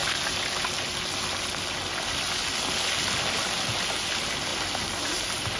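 Minced pork sizzling steadily in hot oil in a large wok, with fine crackling.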